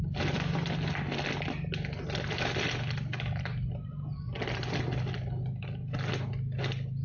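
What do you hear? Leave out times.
Clear plastic packaging bag crinkling in irregular bursts as it is handled and turned over, over a steady low hum.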